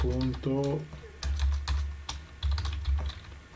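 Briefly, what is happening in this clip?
Computer keyboard typing: irregular key clicks throughout.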